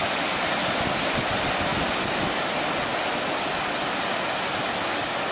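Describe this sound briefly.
Steady rush of ocean surf breaking on the beach.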